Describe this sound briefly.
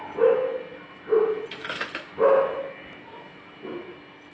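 A perforated steel skimmer setting fried vadi pieces onto a steel plate.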